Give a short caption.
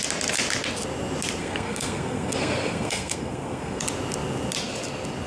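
Foil wrapper of a Pokémon booster pack crinkling and tearing as it is opened by hand, in repeated spells of sharp crackling.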